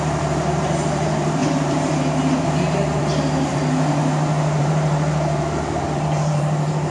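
Steady low mechanical drone of a passenger train standing at the platform, with one strong low tone held unchanged throughout.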